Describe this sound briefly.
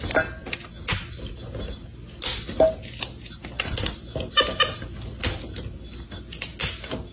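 Fresh green beans being snapped by a capuchin monkey's hands.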